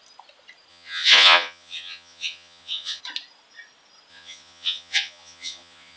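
A goat feeding on shaved carrots from a plastic feeder bucket: scattered small crunches and clicks, with one loud knocking clatter about one and a half seconds in.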